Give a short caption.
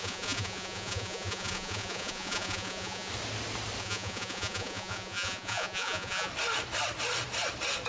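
Homemade takedown buck saw cutting through a wooden stick.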